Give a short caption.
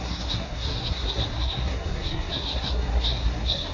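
A small bird chirping.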